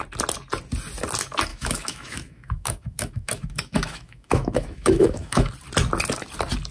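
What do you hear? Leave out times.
Clear slime being stretched, pressed and folded by hand, giving off irregular sticky clicks and snaps, with a few longer squishing passages.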